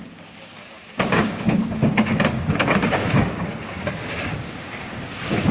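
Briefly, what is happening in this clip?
Loaded dump truck rolling over into a roadside ditch.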